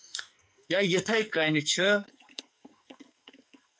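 Computer keyboard being typed on: a run of faint, irregular key clicks through the second half, as new characters are entered.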